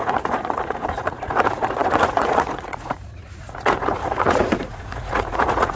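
Plastic toy dump truck loaded with pieces of brick being dragged on a string over dirt, grass and dry leaves: a crackly rattle and scrape of wheels and load, pausing briefly a little past halfway.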